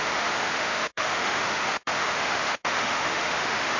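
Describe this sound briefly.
Heavy downpour: a steady, even rush of rain.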